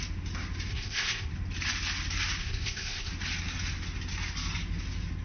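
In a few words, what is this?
aluminium foil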